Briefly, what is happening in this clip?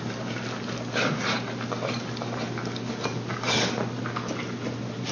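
Dog in a mesh muzzle eating out of a stainless steel bowl: faint scattered clicks and scrapes of the muzzle and mouth against the metal bowl.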